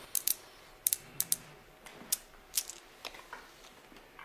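Teaspoon clinking against a small china coffee cup as it is stirred: a run of light, sharp, irregular clicks in the first three seconds, then a few more spaced-out ones.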